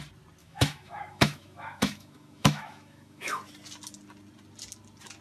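A hand pounding a plastic lid down onto a beverage-cooler mash tun to seal it: five sharp knocks, evenly spaced, about two-thirds of a second apart.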